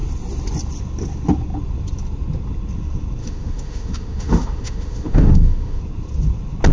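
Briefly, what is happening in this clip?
Wind buffeting the microphone.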